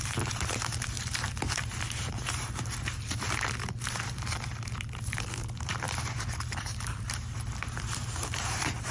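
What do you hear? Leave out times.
Kraft paper envelope crinkling and tearing as it is worked open with one hand: many small irregular crackles and rips.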